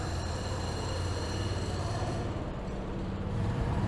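Steady machinery drone on a tunnel repair site: a low hum with a high whine of several even tones that fades out about halfway through.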